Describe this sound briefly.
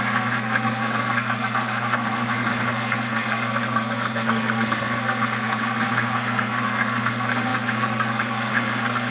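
Pampered Chef Deluxe Cooking Blender's motor running on its grind setting, its blades churning honey-roasted peanuts into peanut butter.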